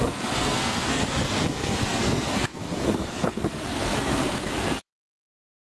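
Sea surf breaking and washing over rocks, with wind buffeting the microphone. The sound dips briefly a little under three seconds in and cuts off suddenly about five seconds in.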